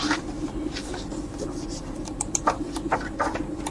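Irregular light clicks and taps of a computer keyboard and mouse being used, over a steady low hum.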